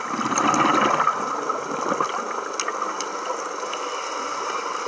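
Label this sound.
scuba bubbles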